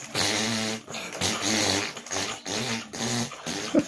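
A boy imitating a motocross motorcycle engine with his mouth: a buzzing, lip-vibrating engine noise in a string of short bursts, its pitch stepping up and down like revving and gear changes.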